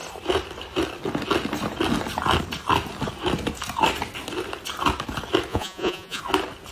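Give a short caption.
Crushed ice being bitten and chewed: a dense, irregular run of crisp crunches and crackles, with no pause.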